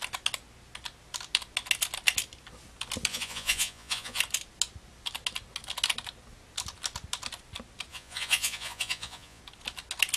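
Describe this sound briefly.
Typing on a computer keyboard: quick runs of key clicks broken by short pauses as a sentence is typed out.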